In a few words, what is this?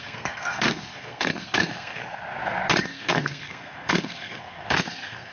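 shotgun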